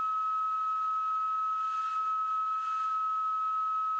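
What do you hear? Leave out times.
Flue organ pipe blown with helium, sounding one steady high whistle-like tone over a breathy rush of gas.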